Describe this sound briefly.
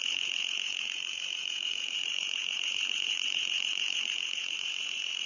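An anti-fly repellent sound.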